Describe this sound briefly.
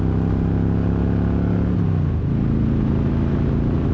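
Harley-Davidson Ultra Classic's V-twin engine accelerating through the gears.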